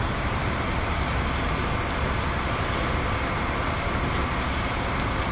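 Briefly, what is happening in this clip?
Diesel locomotive engine running under load with the rumble of the train rolling along the rails, heard from the cab.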